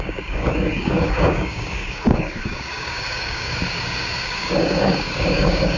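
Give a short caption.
Wind buffeting and handling rumble on a body-mounted camera's microphone as the player shifts behind an inflatable paintball bunker.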